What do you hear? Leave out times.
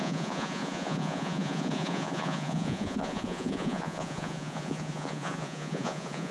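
Pickup truck towing a boat trailer across a gravel lot: tires crackling and popping on the gravel.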